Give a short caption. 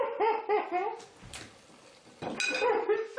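High-pitched laughter in bursts, with sharp clinks of metal cutlery against a plate and glass.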